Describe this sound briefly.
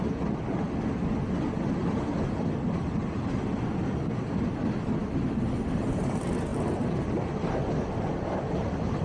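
State Railway of Thailand diesel commuter train running, heard from on board: a steady, loud rumble of engine and wheels on the track.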